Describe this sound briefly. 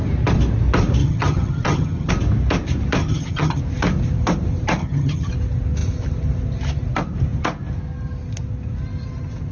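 Tap water running into a steel sink while snake meat is rinsed by hand.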